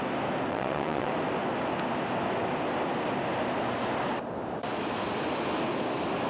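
Steady rush of ocean surf mixed with wind buffeting the microphone, briefly thinning about four seconds in.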